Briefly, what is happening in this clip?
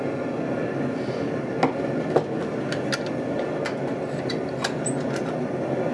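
Steady rumbling shop noise with a few sharp metal clinks and clanks.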